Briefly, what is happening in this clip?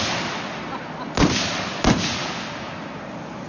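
Aerial fireworks bursting.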